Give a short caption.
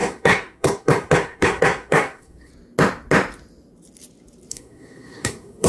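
A soft plastic watch hammer tapping a pry-type (snap-on) watch case back down onto the case over its water-seal gasket.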